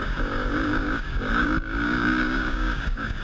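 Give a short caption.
Off-road dirt bike engine heard from the rider's helmet camera, revving up and falling back again and again as the bike accelerates and backs off over the track. Short knocks from bumps and a steady rush of wind on the microphone run under it.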